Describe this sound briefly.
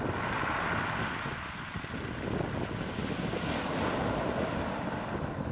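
Surf breaking on a shingle beach of rounded pebbles, swelling and easing as each wave comes in and washes back over the stones.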